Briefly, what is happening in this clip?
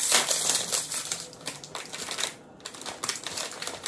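Plastic instant-noodle packets crinkling in irregular bursts as they are handled and opened, with short pauses between.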